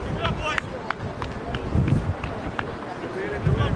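Open-air sports-ground ambience: faint voices carrying across the field, wind rumbling on the microphone, and a scattering of short sharp ticks and chirps.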